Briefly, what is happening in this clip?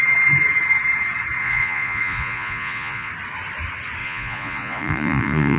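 Outdoor ambience.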